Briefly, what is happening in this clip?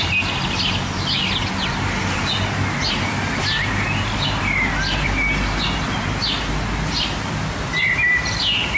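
Wild birds chirping and calling in a field, with many quick, sharp chirps and a few short sweeping calls. A steady low rumble of outdoor ambience runs underneath.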